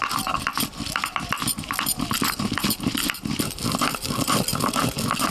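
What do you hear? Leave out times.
Stone roller (noda) grinding dried red chillies on a flat grooved grinding stone (sil).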